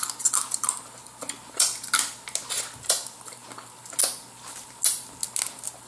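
Boiled blue crab shell being picked apart by hand: scattered sharp clicks and cracks, about eight, spread unevenly, with soft sucking and mouth sounds as the meat is pulled from the shell.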